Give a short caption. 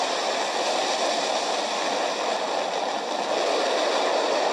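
A large fireworks display and the crowd watching it, blended into a steady, dense roar with no separate bangs standing out.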